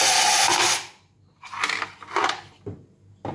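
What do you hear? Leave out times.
Small geared motor inside a plastic puppy-house toy whirring in three short runs.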